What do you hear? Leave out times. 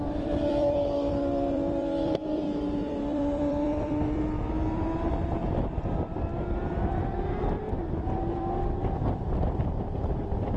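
Motorcycle riding at speed on a racetrack, with heavy wind rushing over the bike-mounted microphone.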